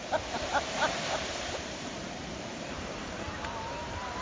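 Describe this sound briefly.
Sea surf breaking and washing in shallow water, a steady rushing noise.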